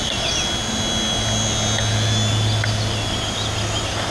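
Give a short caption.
Small electric RC airplane (HobbyZone Sport Cub S) in flight: its motor and propeller give a steady high whine.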